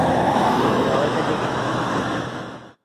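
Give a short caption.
Motor vehicle engines running at a roadside.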